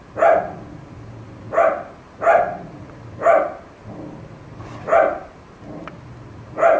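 A dog barking over and over, a short bark about every second with uneven gaps.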